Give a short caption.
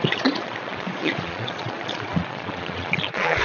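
River current rushing and gurgling around wading anglers, a steady wash of water noise with small splashes.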